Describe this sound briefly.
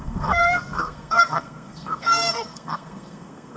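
Goose honking, a run of about five loud calls.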